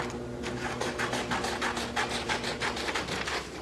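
Scissors cutting through a sheet of printer paper: a quick, steady run of short snips.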